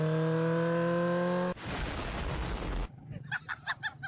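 Small motorcycle engine accelerating, its pitch rising, until it cuts off suddenly under two seconds in. A short burst of loud rushing noise follows, then a run of short, high squawking calls.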